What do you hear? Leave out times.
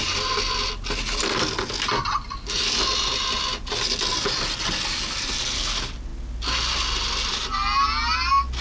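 Zhu Zhu Pets robotic toy hamster running through its plastic track.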